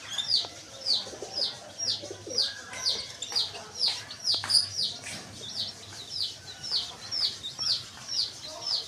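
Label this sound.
chick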